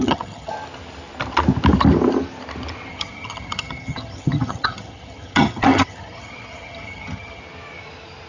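Steel rods levering a rusted, seized blower impeller out of its housing: irregular clusters of metal clicks, knocks and scrapes. The loudest is a sharp double knock a little past the middle, with a faint thin squeak now and then between the clicks.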